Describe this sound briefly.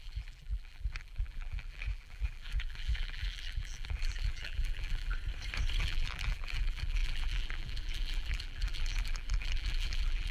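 Mountain bike riding fast over a wet, muddy trail: tyres crackling over grit and mud and the bike rattling, with wind rumbling on the microphone.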